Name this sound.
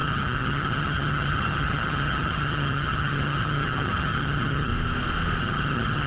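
light aircraft engine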